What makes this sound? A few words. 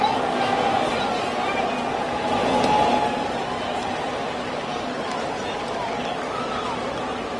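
baseball bat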